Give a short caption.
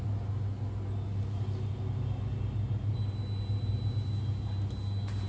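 Hot air rework station blowing on a phone CPU at low airflow and about 300 degrees, reflowing the solder paste in the stencil into balls: a steady low hum with a light hiss.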